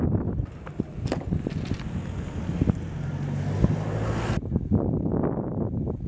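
A passing coach's engine running, with wind buffeting the microphone. A little over halfway through the sound cuts abruptly to a duller outdoor background with more wind noise.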